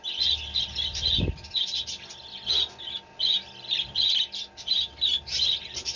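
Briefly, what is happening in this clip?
Budgerigars chattering and warbling in a continuous run of fast, high chirps with only brief breaks, typical budgie courtship chatter from a pair billing beak-to-beak.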